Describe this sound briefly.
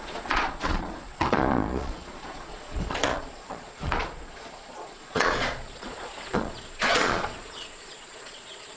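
Wooden doors and planks being handled and set down: irregular knocks and clunks of wood on wood, with denser clattering stretches.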